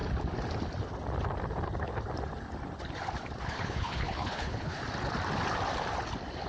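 Wind buffeting the microphone over choppy water splashing and washing along a kayak's hull as it moves through wind-driven chop, with a louder surge of wash about five and a half seconds in.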